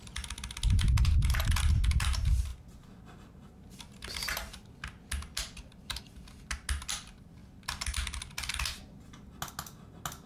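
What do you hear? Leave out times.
Typing on a computer keyboard in quick runs of key clicks with short pauses between them.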